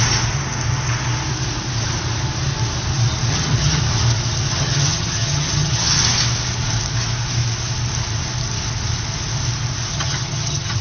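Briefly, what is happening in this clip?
Probat GG150 drum coffee roaster running with a steady low hum, the beans crackling through first crack.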